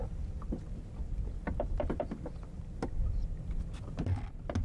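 Steady low wind rumble on the microphone over a small fishing boat, with a scatter of short clicks and knocks from fishing gear being handled on board; the sharpest knocks come about two seconds in and again near the end.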